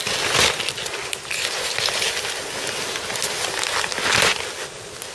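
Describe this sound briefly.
Close crackling and rustling as a deer carcass is cut up on snow with a Mora Robust knife: the blade working through meat and membrane, with gloves, jacket and snow shifting.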